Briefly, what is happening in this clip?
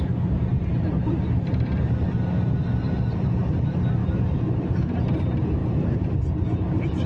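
Steady low rumble of engine and tyres heard from inside a vehicle moving at speed along a highway.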